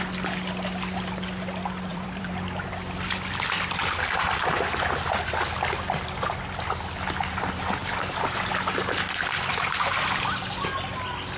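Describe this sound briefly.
Small woodland brook trickling steadily.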